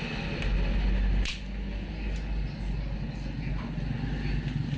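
A single sharp snap about a second in, as pliers cut through the stainless steel safety wire on a motorcycle's rear sprocket bolts, over a low background hum.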